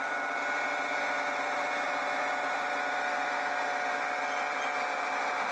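Steady whining drone of heavy machinery: a few high tones held level over an even noise, with no starts or stops.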